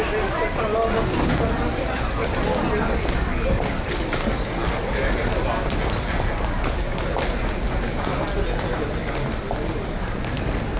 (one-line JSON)
{"title": "Songshan Airport, Songshan District, Taipei City - in the Airport", "date": "2012-11-09 12:53:00", "latitude": "25.06", "longitude": "121.55", "altitude": "9", "timezone": "Asia/Taipei"}